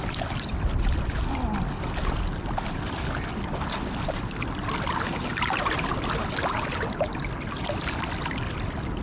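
Shallow inlet water running and lapping around wading legs, with wind rumbling on the microphone.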